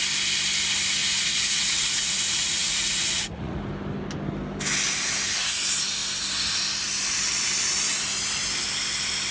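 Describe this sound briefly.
Compressed air hissing steadily out of the drain valve of a 2005 Freightliner Columbia's secondary air-brake tank, as it is bled down manually for a one-way check valve test.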